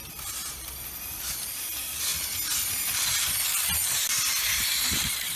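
WPL B-24 1/16-scale RC truck driving across wet boards: a hiss from its tyres and small electric drivetrain that builds as it approaches, is loudest as it passes close about four seconds in, then eases off.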